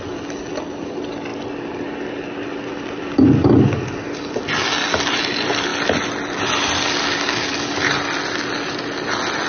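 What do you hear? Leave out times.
Rice and abalone innards sizzling in a hot steel pot while being stirred with a wooden spatula, cooking for abalone porridge.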